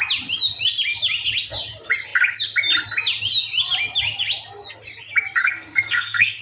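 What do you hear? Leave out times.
A chorus of many songbirds calling and singing at once: dense, overlapping, high-pitched chirps and short trills without a break.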